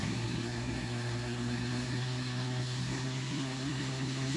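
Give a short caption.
John Deere diesel tractor engine running hard at a steady, unchanging pitch while pulling a weight-transfer sled.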